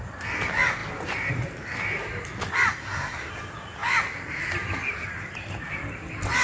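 Crows cawing repeatedly, a call roughly every second, over faint outdoor background; the sound cuts off suddenly near the end.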